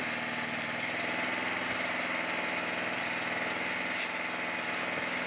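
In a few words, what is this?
power barrow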